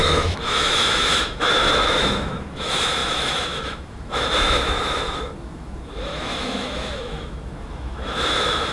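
A man breathing heavily and raggedly, about six long breaths a second or so apart, getting fainter toward the end, after a brief knock of the camera being handled at the start.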